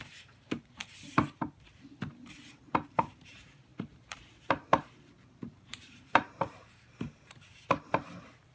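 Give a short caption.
Clear acrylic stamp block with a small leaf stamp tapped on an ink pad and pressed onto cardstock over and over: a run of sharp taps and clicks, often in quick pairs.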